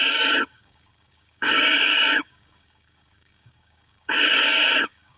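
Young barn owls in the nest giving three harsh, hissing calls, each under a second long and about two seconds apart: the snoring food-begging call of barn owl nestlings.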